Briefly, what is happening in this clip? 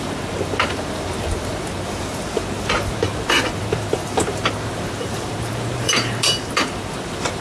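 Wet sawdust pulp being scooped and scraped out of a plastic tub into the square steel chamber of a home-made briquette press: scattered clicks and knocks of the tub and tool.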